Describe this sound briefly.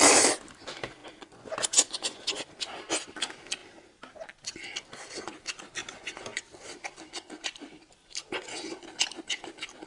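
Close-miked eating: irregular crunching bites and chewing, with a handful of much louder, sharp crunches spread through.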